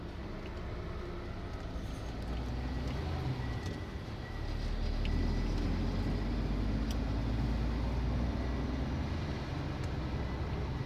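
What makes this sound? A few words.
diesel engine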